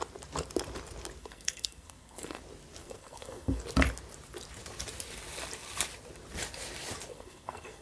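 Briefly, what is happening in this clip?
Close-miked chewing of pizza, faint and wet, with small irregular mouth clicks and crunches.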